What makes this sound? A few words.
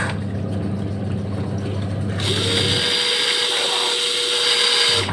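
RC bulldozer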